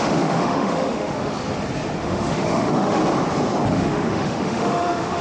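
Bowling balls rolling down the lanes of a bowling alley, a steady rumble with no pin crash.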